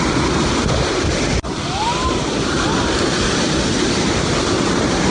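Surf breaking and washing up a sandy beach, with wind buffeting the microphone. There is a thump about half a second in and a brief break in the sound about one and a half seconds in.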